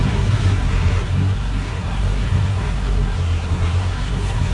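Twin outboard motors running steadily in gear at slow trolling speed: a low, even drone, with water washing in the wake.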